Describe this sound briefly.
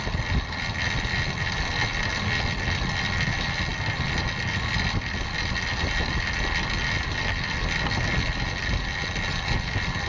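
Wind rushing over a bike-mounted camera's microphone as a track bike rides the wooden velodrome boards at about 26 mph, with a steady hum from the tyres and drivetrain. The sound stays even throughout.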